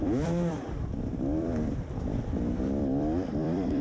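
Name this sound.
dirt bike engine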